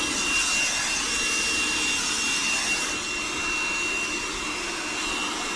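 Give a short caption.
Cordless battery leaf blower running: a short burst that spins up and dies away.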